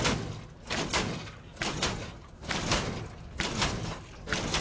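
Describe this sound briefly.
Lowrider Cadillac hopping on its hydraulic suspension.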